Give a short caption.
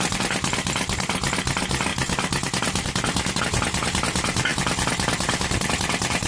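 A 2.2cc miniature four-stroke gasoline model engine running steadily, with a fast, even clatter.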